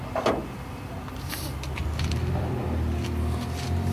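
Low, steady rumble of a motor vehicle engine running nearby, growing louder about two seconds in.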